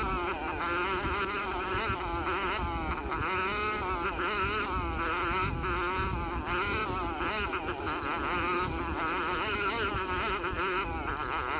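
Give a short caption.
A 125cc four-stroke dirt bike engine running hard, its revs rising and falling constantly.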